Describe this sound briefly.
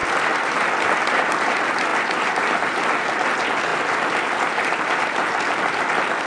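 Large audience applauding steadily in a standing ovation.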